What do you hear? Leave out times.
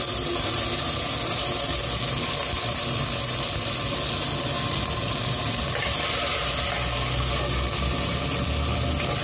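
Raw chicken pieces sizzling in hot oil in a clay handi, stirred with a wooden spatula.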